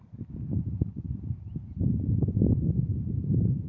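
Wind buffeting the microphone: an irregular low rumble that gets louder about halfway through.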